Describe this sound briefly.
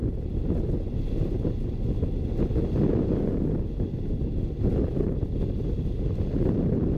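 Wind rushing over a hang glider-mounted camera's microphone in flight: a steady, loud, low rumble of wind noise.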